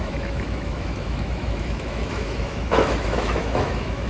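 High-reach demolition excavator working on a concrete building, with a steady low rumble. About three seconds in comes a clattering burst of about a second, typical of concrete breaking and debris falling.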